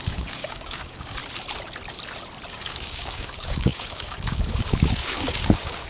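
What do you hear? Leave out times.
Water washing and trickling along the hull of an 11 ft Snark sailboat under way.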